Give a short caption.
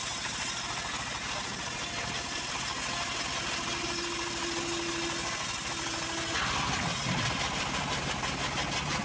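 A homemade band-saw mill driven by a belted stationary diesel engine running steadily, with the blade cutting lengthwise through a johar log in two louder, brighter passes.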